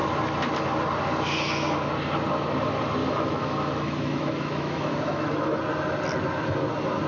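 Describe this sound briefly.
Drain jetter's engine running steadily while its high-pressure hose works in the sewer pipe, with water running through the manhole channel.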